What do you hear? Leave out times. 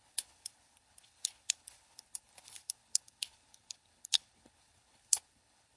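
A leather belt pouch's snap popping open with a sharp snap, the Leatherman ReBar multi-tool sliding out with a leathery rustle.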